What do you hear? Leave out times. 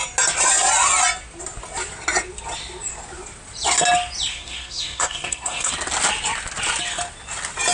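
Stainless steel bowls and a spoon clanking and clinking irregularly as a small child bangs and handles them, some knocks leaving a brief metallic ring.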